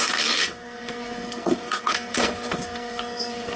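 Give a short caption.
Cordless drill running in two short bursts.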